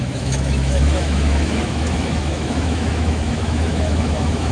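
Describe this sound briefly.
Vehicle engine running steadily, heard from inside the cab as it drives up a hill road.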